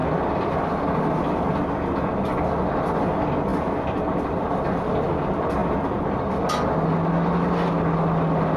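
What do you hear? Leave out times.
Forge running at a welding heat with a steady roar and a low hum that comes and goes.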